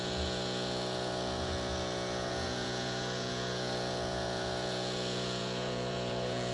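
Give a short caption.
Gas backpack leaf blower running steadily, its engine drone mixed with the rush of air from the blower tube.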